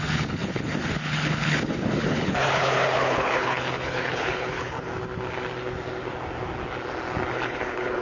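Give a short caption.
Ultralight trike's engine and propeller running at high power through its takeoff and flight overhead.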